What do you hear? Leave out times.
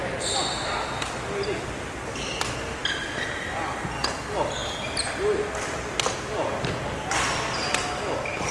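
Badminton rackets hitting shuttlecocks and court shoes squeaking and stepping on a wooden sports-hall floor during a footwork and hitting drill. The sharp hits and squeaks come irregularly, echoing in the large hall.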